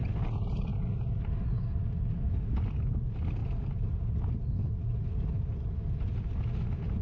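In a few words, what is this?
wind noise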